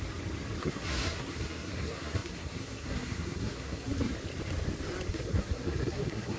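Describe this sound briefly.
A moving vehicle's running noise mixed with wind buffeting the microphone: a steady low rumble.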